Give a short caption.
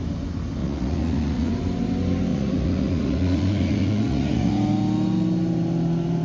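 Sport motorcycle engines revving past one after another, the pitch climbing and falling as the riders accelerate, shift gears and back off.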